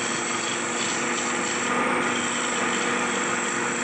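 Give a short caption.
Belt-driven wood lathe running with a steady hum while a hand chisel scrapes and cuts the spinning wooden cot leg.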